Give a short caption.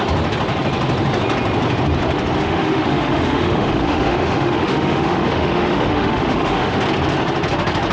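Big Thunder Mountain Railroad mine-train roller coaster running along its track: a steady rattling rumble, heard from a seat on the moving train.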